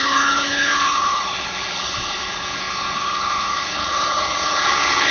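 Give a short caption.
Thunder Tiger Raptor 50 RC helicopter in flight, its nitro two-stroke glow engine and rotor running at high revs.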